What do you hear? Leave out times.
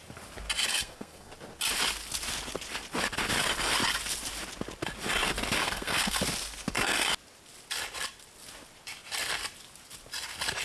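A small metal spade scraping and scooping snow and frozen leaf litter off the ground, in a run of crunchy strokes.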